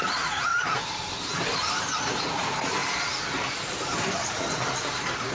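Electric RC short-course trucks, Traxxas Slash 2WD class, racing on a dirt track: a high motor whine that rises and falls with the throttle, with a few sharp knocks.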